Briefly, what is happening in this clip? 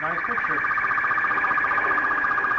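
Slow-scan television signal downlinked from the Space Shuttle Challenger, heard from the ham receiver: a steady high warbling tone with a fine rapid pulse as the picture is sent line by line.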